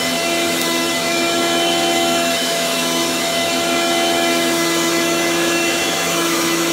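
Electric flour mill (pulverizer) running steadily while grinding rice, a constant hum with several held tones.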